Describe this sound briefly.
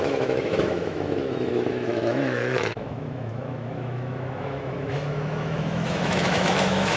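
Rally car engines revving hard as the cars pass. The pitch rises through each gear and drops sharply at each shift or lift-off, with a long climb in revs late on.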